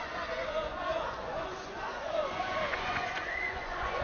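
Arena crowd: a steady murmur of many voices, with individual calls faintly rising over it.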